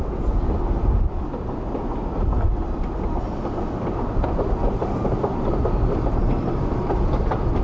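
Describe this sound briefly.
Metro escalator running while being ridden upward: a steady low mechanical rumble from its moving steps and drive.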